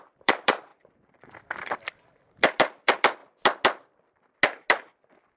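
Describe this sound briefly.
Semi-automatic pistol fired close up in fast strings and pairs: a quick run of about six shots, another of about six.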